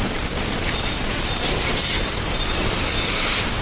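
A fine watercolour brush dabbing paint onto watercolour paper: faint, brief scratchy touches, the clearest a little under two seconds in and again about three and a half seconds in, over a low steady hiss.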